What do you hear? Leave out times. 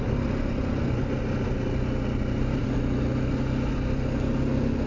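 BMW G310GS motorcycle's single-cylinder engine running steadily while riding in city traffic, with road noise over a steady low hum.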